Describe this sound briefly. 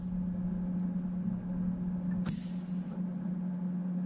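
MIG welder's arc running on thin 1.2 mm plate: a steady buzzing crackle over a constant hum.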